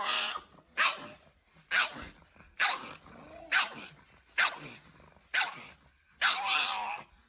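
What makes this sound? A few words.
dog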